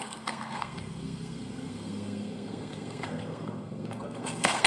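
A taped paper parcel wrapper being handled and pulled open, with a loud crinkling tear near the end. A steady low hum runs underneath.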